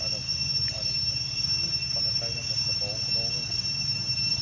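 Outdoor ambience dominated by a steady, high-pitched insect drone, over a low rumble. A few faint, short pitched calls come through about two to three and a half seconds in.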